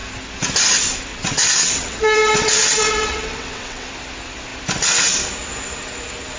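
Pneumatic wire stripping and terminal crimping machine cycling: four sharp bursts of compressed-air exhaust from its valves and cylinders, each opening with a click. The third and longest burst, about two seconds in, carries a steady pitched tone like a toot.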